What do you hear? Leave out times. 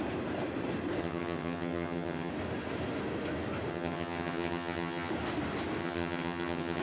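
Freight cars of a mixed freight train (boxcars, covered hoppers, tank cars) rolling past close by. Their steel wheels on the rails give a steady, loud rumble with the clickety-clack of the wheels over the rail joints.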